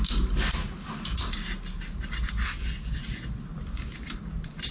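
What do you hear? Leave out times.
Scratching and irregular small metallic clicks of a magnet probe worked around inside a Simson moped engine case, fishing for metal fragments from a broken gearbox.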